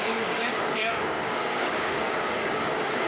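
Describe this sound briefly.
Smith air-acetylene torch burning with a steady, loud rushing hiss as its flame heats silver in a small crucible to melt it.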